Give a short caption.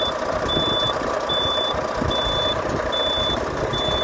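Iveco Trakker 410 hook-lift truck running with its diesel engine on while the hydraulic hook arm is worked, a high warning beeper pulsing evenly throughout.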